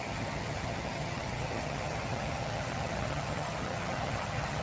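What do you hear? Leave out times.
Creek water spilling over a low dam, a steady rushing sound.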